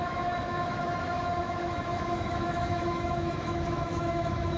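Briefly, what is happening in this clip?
Diesel locomotives hauling a loaded coal train pass at close range.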